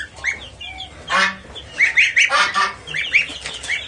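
Goslings and chicks peeping in quick, high calls, with louder, harsher goose calls about one and a half seconds in and again after two seconds.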